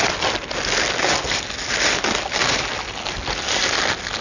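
Clear plastic packaging wrap crinkling and rustling as it is pulled off a baby car seat and handled, going unevenly with a few louder crackles.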